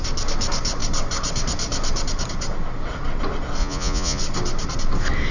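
Felt-tip marker colouring on paper in quick, even back-and-forth strokes, with a short break about halfway through.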